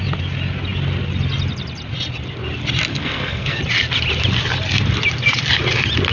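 A goat being milked by hand: the animal shifting and snuffling, with scattered light clicks and rustles over a steady low rumble.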